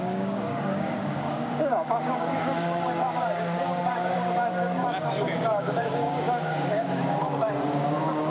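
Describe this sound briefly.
Several autocross cars racing on a dirt track, their engines revving hard together, pitches rising and falling as they accelerate, shift and corner.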